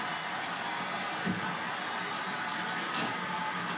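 Hockey game playing on a television: steady arena crowd noise in a gap in the play-by-play commentary, with a brief sharp click about three seconds in.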